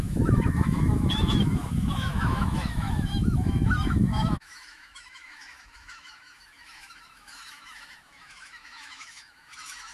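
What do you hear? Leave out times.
A large flock of greater white-fronted geese calling, many honking calls overlapping.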